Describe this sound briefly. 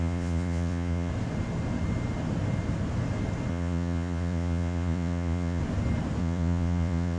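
Steady low background noise: room tone, an even hiss and hum with a faint thin high tone running through it. It has no distinct events.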